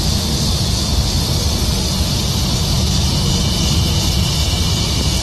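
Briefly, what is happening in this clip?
Lawn sprinklers spraying water with a steady hiss, over a continuous high chorus of cicadas and crickets.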